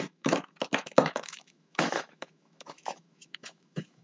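A large sheet of drawing paper being slid and shifted about on a table. It rustles and crinkles in a string of short, irregular bursts.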